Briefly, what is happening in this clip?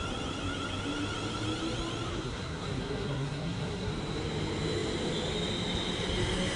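London Midland Class 350 Desiro electric multiple unit departing, its traction drive giving a whine of several tones that rises slowly in pitch and grows louder as the train picks up speed.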